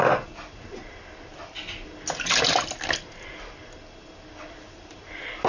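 A sharp knock near the start. Then melted butter is poured into a mixing bowl of flour and eggs, splashing for about a second midway.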